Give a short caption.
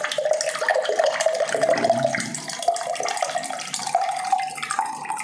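Juice being poured from a plastic pitcher into a drinking glass.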